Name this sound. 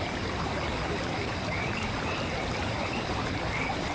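pouring water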